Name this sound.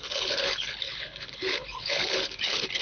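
plastic bag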